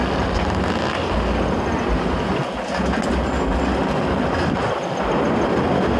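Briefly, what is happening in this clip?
Rattle and rolling noise of a mountain bike, picked up by a camera mounted on the bike, with a few sharp clicks.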